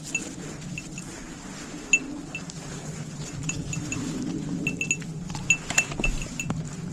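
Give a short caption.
A duck being plucked by hand, its feathers pulled out in quick little tearing clicks.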